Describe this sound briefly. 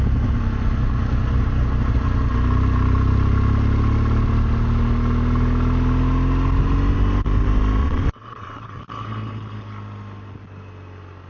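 BMW R1200GS boxer-twin engine running under way, its pitch rising and falling with the throttle.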